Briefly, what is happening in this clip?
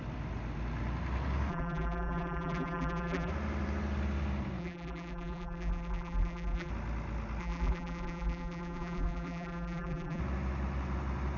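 Hesston 130-90 tractor's six-cylinder diesel engine running, its speed raised and lowered several times.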